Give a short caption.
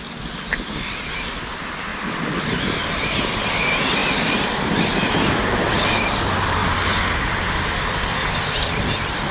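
Electric motor of a 1/12-scale 2WD remote-control truck whining as it speeds up and slows while the truck drives over loose dirt.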